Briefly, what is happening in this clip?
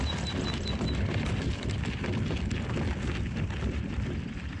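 Kayak being launched and paddled on calm water: irregular paddle splashes and drips.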